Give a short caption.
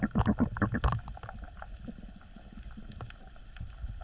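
Underwater sound through a camera housing during a dive along a coral reef.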